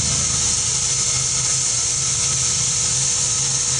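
NSWGR 30 class steam locomotive 3016 standing with steam hissing steadily, over a low throbbing mechanical beat and a thin steady whine.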